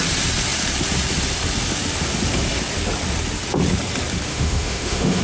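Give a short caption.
Jerk chicken pieces sizzling on a hot grill.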